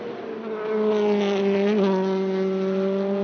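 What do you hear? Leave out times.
Hyundai i20 WRC rally car's turbocharged four-cylinder engine at full power.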